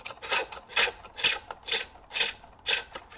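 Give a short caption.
A hand-forged hook tool shaving the inside of a jacaranda bowl on a pole lathe.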